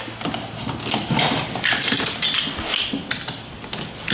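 Irregular light clicks, taps and rattles of hands handling wires and small tools at an electrical wall box, with a sharper click near the end.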